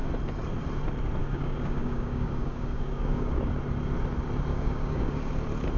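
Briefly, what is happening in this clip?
Bajaj Dominar 400's single-cylinder engine running steadily while the motorcycle is ridden, with wind rushing over the microphone.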